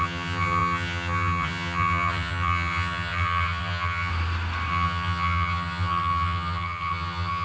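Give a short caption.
John Deere 624J wheel loader's diesel engine running.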